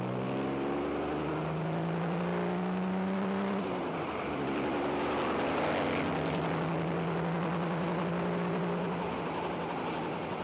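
Racing car engine heard onboard under hard acceleration, its pitch climbing for about four seconds, then dropping sharply at a gear change and running steady at high revs.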